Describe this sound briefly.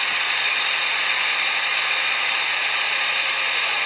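HFW water well drilling rig running: a steady, loud mechanical noise of hiss over engine hum.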